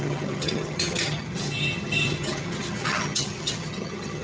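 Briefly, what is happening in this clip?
Scattered light metal clinks and knocks as the cast cylinder barrel of a 70cc motorcycle engine is handled and slid down its studs over the piston. A steady low hum runs underneath.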